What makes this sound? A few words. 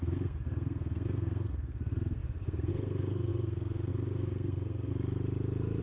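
motorcycle engine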